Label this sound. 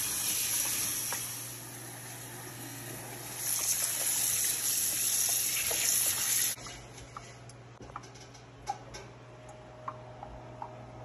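water tap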